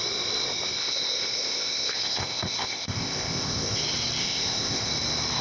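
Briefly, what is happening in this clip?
Crickets and other night insects calling steadily in high, continuous tones.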